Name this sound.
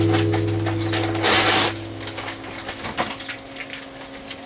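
kitten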